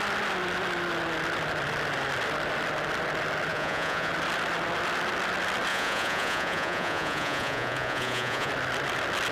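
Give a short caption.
Twin rear-mounted engines of a vintage racing go-kart running loud and hard at race speed, heard from on board.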